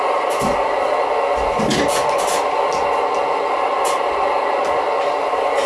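O gauge model train running on the layout: a steady motor hum with scattered light clicks of wheels over rail joints and points, and a soft thump about two seconds in.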